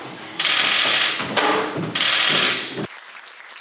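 An audience applauding in two loud waves, dying away about three seconds in.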